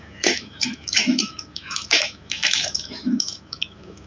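Fingers cracking and peeling the shell of a boiled balut duck egg: a run of small, irregular crackles and clicks, with soft chewing between them.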